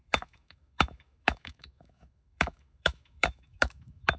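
Walling hammer striking the edge of a flat walling stone in a run of about ten sharp knocks, roughly two a second with one short pause, dressing the stone to shape.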